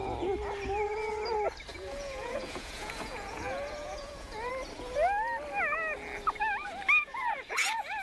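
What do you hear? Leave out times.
Newborn wolf pups whining and squeaking.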